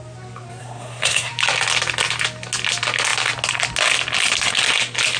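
Plastic gummy-candy bag crinkling as it is pulled open by hand: a dense run of crackles starting about half a second in and lasting about four seconds.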